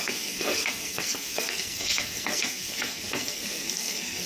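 Chopped onions and ginger-garlic paste frying in foaming melted butter in a pot: a steady sizzle with frequent sharp pops and crackles, thinning out after about three and a half seconds.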